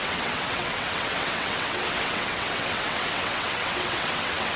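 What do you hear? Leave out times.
Steady rain falling, a constant hiss.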